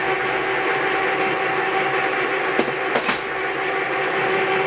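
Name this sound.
lathe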